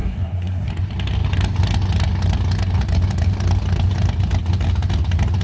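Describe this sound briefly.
A drag-racing Chevrolet Nova's engine idling heavily with a deep, steady rumble.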